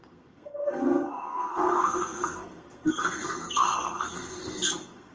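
Half-inch drill bit in a vertical milling machine cutting into an aluminum block, fed down in short pecks. The cutting sound starts about half a second in and comes in surges with brief breaks, then stops near the end.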